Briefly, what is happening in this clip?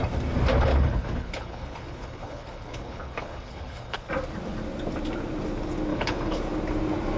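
Kintetsu 1810-series train car standing at a station.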